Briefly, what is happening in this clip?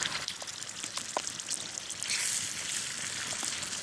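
Tomato paste with flaked red pepper sizzling in a small frying pan over an open wood fire, with sharp crackles from the burning wood.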